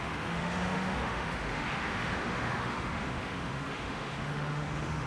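Steady rush of wind and rain in the trees, with a faint low hum about half a second in and again near the end.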